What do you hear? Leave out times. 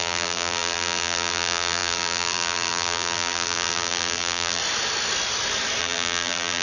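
Abrasive chop saw with its cut-off wheel grinding through a chromed steel exhaust pipe, a steady harsh whine and hiss of the disc cutting metal.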